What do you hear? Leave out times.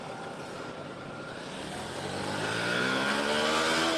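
Yamaha FZ-S motorcycle engine running at low revs through tight turns.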